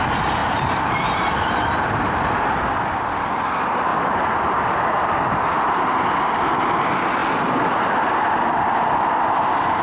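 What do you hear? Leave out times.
Steady road traffic noise from a busy multi-lane road beside the railway.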